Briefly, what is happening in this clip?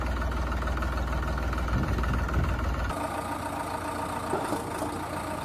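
Engine idling steadily with a deep low drone.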